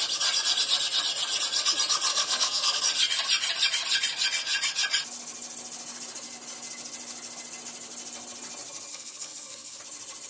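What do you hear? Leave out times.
Hand file rasping across a Cuban link chain held on a wooden stick in a vise, in quick repeated strokes.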